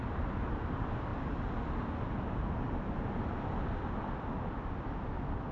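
A car driving along: steady rushing road noise, even throughout with no distinct events.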